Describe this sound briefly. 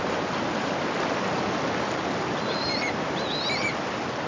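Rushing water of a wide, fast, silt-laden river, a steady full roar.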